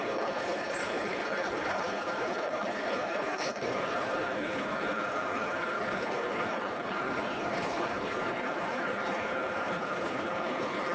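Heavy forging-shop machinery running steadily: a loud, even drone with several steady whining tones and no hammer blows. There is a brief high click about three and a half seconds in.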